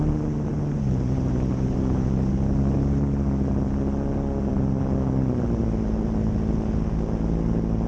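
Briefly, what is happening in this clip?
Onboard sound of a 103-inch Laser RC model aircraft's GP123 engine and propeller, throttled back in steps as it comes in to land and settling to a low idle on the ground, with a steady hiss of airflow over the airframe.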